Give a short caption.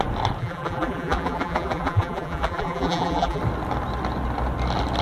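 A child's small bicycle with training wheels rolling over wooden deck planks, the wheels clicking and rattling across the plank joints over a steady low rumble.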